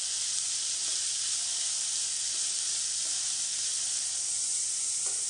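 Finely chopped onions frying in hot oil in a kadai on a medium flame: a steady sizzle as they soften.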